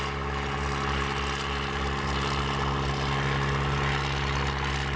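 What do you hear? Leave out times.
Farm-stock tractor's engine running steadily under load while pulling a weight-transfer sled, at an even, nearly constant pitch.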